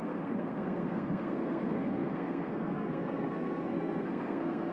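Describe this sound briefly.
Vitacci XMT 250 motorcycle engine running steadily at highway cruising speed, about 62 mph.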